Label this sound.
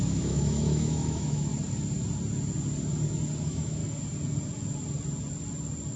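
vehicle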